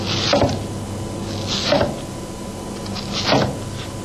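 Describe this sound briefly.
Kitchen knife slicing through a whole unpeeled onion into thick rounds on a cutting board.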